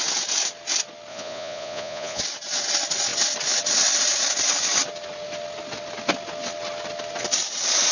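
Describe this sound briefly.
Electric arc welding on steel.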